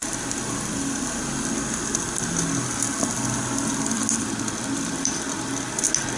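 A miniature pot of onion soup simmering with a soft, steady bubbling, while a tiny metal spoon scrapes mushrooms off a small ceramic plate into it, clinking sharply several times in the second half.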